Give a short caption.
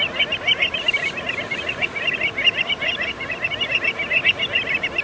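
A large flock of waterbirds calling together.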